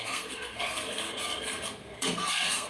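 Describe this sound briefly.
A steel spoon stirring and scraping thick cashew masala around a non-stick kadai, with three sharper knocks of the spoon against the pan spread through the stirring.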